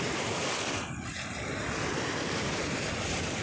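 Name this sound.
waves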